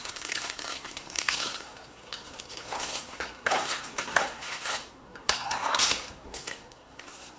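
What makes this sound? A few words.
plastic bag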